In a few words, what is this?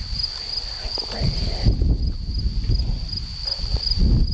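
cricket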